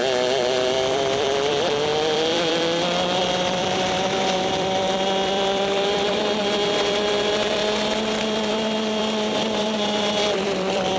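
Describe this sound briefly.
Racing kart's two-stroke engine heard from the seat.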